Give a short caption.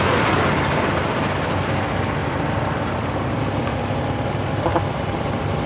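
Road traffic.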